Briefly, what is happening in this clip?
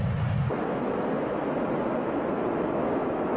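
Airbus A380 jet noise: a heavy low rumble as the four-engined airliner lands.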